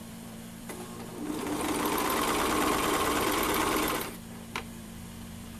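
Brother 2340CV coverstitch machine sewing. It starts about a second in, runs steadily for about three seconds, then stops abruptly. A light click comes just before it starts and another just after it stops.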